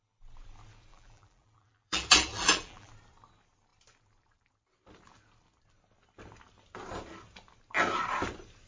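A metal ladle stirring thick dal makhani in a steel pot, scraping and clinking against the sides in repeated strokes. There is a loud clank of metal on metal about two seconds in.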